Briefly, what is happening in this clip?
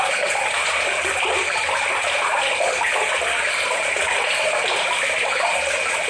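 Water trickling and splashing in a steady, continuous flow, with a faint steady high whine beneath it.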